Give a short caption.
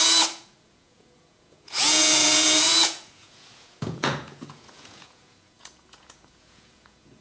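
Cordless drill boring pilot holes into plywood.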